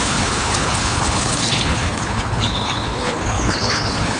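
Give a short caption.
Steady low outdoor rumble with scattered light clicks of footsteps on wet pavement, and several short, high bird calls.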